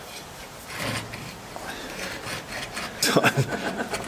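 Rubber bush of a Toyota Prado 150's front lower control arm being twisted back and forth by hand so that its rusty sleeve works loose: a quiet rubbing. Laughter near the end.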